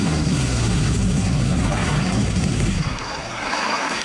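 A vehicle engine winding down in pitch, then running steadily at a low pitch, and cut off about three and a half seconds in, as of a vehicle pulling up and stopping.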